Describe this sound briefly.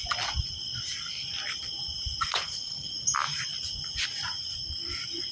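Outdoor insect chorus: insects shrilling at several steady high pitches, with many short chirps and calls scattered through it and a faint low rumble underneath.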